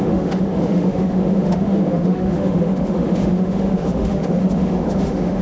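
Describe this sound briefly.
Steady cabin noise of an Airbus A319 taxiing, heard from a window seat: an even hum of the jet engines at taxi power.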